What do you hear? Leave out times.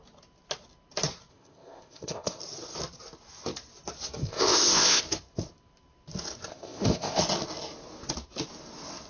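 A cardboard shipping case being opened and the sealed boxes inside handled on a table.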